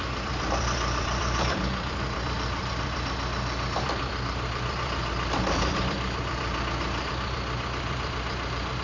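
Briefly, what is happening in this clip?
2010 John Deere 410J backhoe loader's diesel engine running steadily while the backhoe boom and bucket are worked hydraulically.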